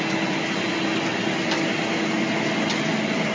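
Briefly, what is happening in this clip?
Polystyrene foam sheet extrusion line running: a steady machine hum with a few held tones over a continuous hiss.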